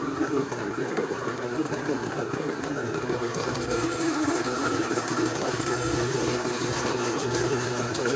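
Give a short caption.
Drill press driving a hole saw through eighth-inch steel plate, a steady high cutting sound.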